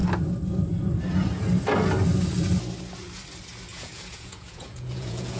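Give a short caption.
Aluminium foil pan and a sheet of foil being handled.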